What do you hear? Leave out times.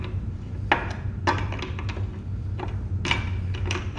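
Metal clicking and clinking of a socket wrench on a scooter's front axle nut as the nut is tightened to refit the front wheel.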